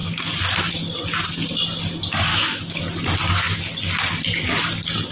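A hand squishing and kneading wet minced meat with onion, herbs and spices in a steel bowl: a soft squelch with each squeeze, about two a second.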